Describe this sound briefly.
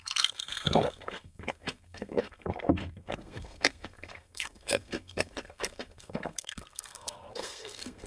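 Close-miked chewing and crunching of dacquoise, crisp almond-meringue sandwich cookies, with many quick mouth clicks throughout.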